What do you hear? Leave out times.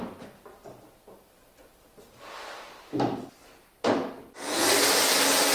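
A Festool plunge-cut track saw, hooked to a dust extractor, cuts a wood panel along its guide rail.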